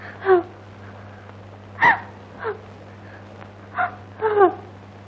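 A woman sobbing: about six short, gasping cries, each falling in pitch, over a steady low hum.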